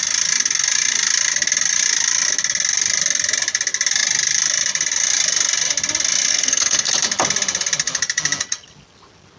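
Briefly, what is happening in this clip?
Hand winch on a boat trailer being cranked steadily, a continuous mechanical rattle as the boat is hauled up.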